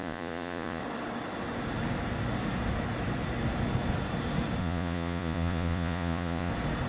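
The crane's engine running steadily while it holds a rooftop HVAC unit on its hook, heard as an even mechanical drone with a rumbling low end.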